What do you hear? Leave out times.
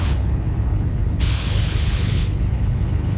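A gravity-feed paint spray gun hissing in bursts as compressed air atomises paint onto a car's side panels.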